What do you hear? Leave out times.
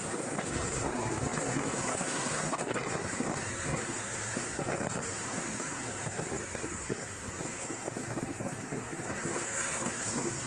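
Motorcycle engine running as the bike rides through slow city traffic, its pitch drifting with speed, mixed with road and wind noise, picked up by a phone mounted on the handlebars.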